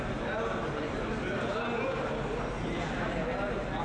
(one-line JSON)
{"title": "berlin: friedelstraße - the city, the country & me: night traffic", "date": "2012-07-07", "description": "cyclists, passers by, taxis\nthe city, the country & me: july 7, 2012", "latitude": "52.49", "longitude": "13.43", "altitude": "46", "timezone": "Europe/Berlin"}